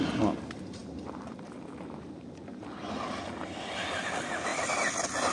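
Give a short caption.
Electric motor and drivetrain of a small RC car running at full throttle on a 3S battery, its whine rising and falling as it speeds up and slows, over a steady rushing noise.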